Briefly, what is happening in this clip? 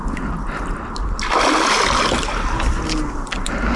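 A hooked carp being played on rod and reel: the reel's mechanism clicking on and off, and water splashing.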